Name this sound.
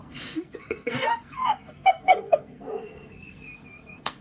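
laughter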